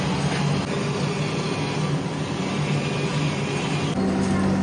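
A steady low mechanical hum, which changes to a single steadier tone about four seconds in.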